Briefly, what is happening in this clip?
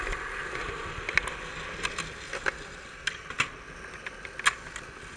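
Skateboard wheels rolling over rough concrete, with sharp clacks from tail pops and board landings scattered throughout.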